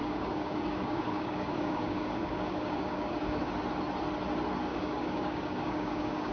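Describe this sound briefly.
Enco 19-1/2 x 78 in. engine lathe, driven by a 7-1/2 hp motor, running with its spindle turning: a steady mechanical hum with a steady low tone and no change in speed.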